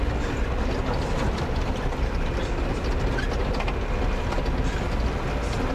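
Vehicle driving over a rough dirt road: a steady low engine and road rumble, with the body rattling and clattering throughout.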